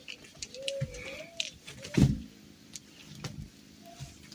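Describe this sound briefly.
A kitten playing with a wand toy made from a spring hair-removal wire.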